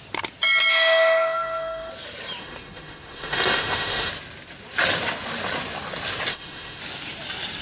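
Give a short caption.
Large giant-taro leaves and stalks rustling and snapping as they are picked by hand, in about seven separate bursts.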